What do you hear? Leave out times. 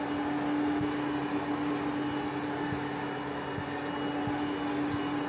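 Electric air blower running continuously, blowing dust out of an air handling unit's heating fan section: a steady rush of air with a steady high whine.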